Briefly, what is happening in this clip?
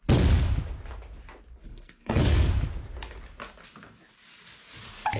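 Objects, among them a glass bowl, being set down on a table right by the microphone.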